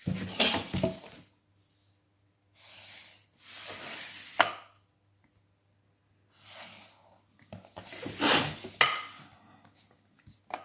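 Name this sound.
pencil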